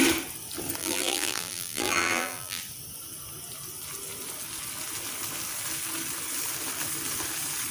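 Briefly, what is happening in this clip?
Metal spatula scraping and clanking against a large metal wok as a big batch of fried rice is stirred and turned, in quick irregular strokes.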